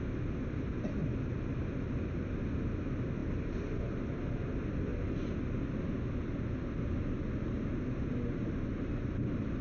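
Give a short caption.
Steady drone of factory machinery.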